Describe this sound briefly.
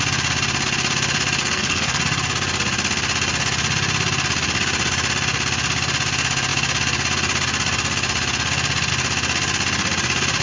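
Small engine running steadily at an even speed, a constant hum with no change through the whole stretch.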